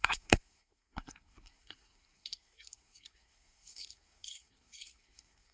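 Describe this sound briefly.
Hands working on parts in a car's engine bay: scattered clicks and knocks.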